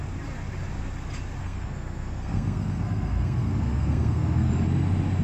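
Engine and road noise of a moving city bus heard from inside the cabin: a steady low rumble that grows louder about halfway through, with a couple of faint clicks.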